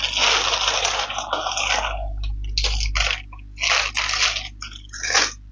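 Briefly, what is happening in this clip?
Packaging crinkling and rustling in irregular bursts as items are dug out of a parcel.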